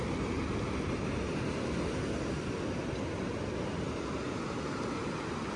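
Steady rush of ocean surf and wind at the shoreline, heaviest in a low rumble.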